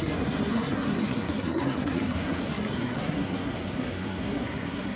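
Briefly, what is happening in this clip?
PKP ET41 two-section electric locomotive running light as it departs, a steady hum with a low held tone that slowly fades as it draws away.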